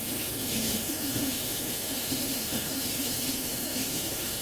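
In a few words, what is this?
water tap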